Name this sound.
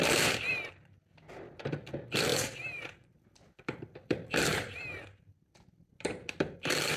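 impact wrench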